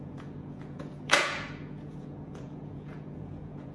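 Plastic legs of an OXO 2-in-1 travel potty being folded shut and handled: one sudden, sharp snap about a second in that fades quickly, with a few faint plastic clicks around it.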